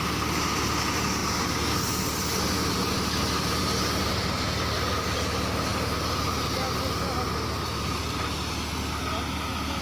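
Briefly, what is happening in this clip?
Tractor-driven multicrop thresher running steadily under load while threshing mustard.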